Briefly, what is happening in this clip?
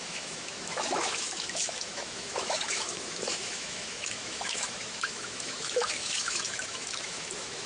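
Light, scattered splashing and sloshing as a freshwater eel wriggles through shallow creek water, over the faint steady trickle of the creek.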